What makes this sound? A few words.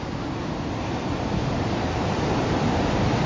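ocean surf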